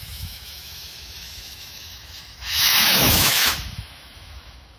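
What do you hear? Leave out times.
VZHIK sky rocket lit and going up.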